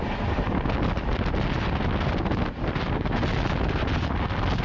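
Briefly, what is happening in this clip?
Wind buffeting the microphone of a camera held at the window of a moving train, over the steady running noise of the train.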